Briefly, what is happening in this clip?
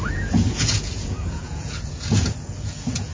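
Steady low background rumble with scattered small knocks and clicks.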